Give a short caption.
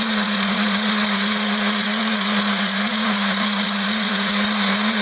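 Corded electric mouse (detail) sander running steadily, its pad sanding a balsa wood dragster body: a steady hum with the hiss of sandpaper on wood.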